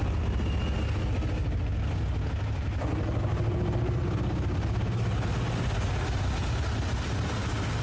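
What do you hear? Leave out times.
Diesel engines of several vintage tractors running steadily as they drive past one after another, a low, even engine rumble throughout.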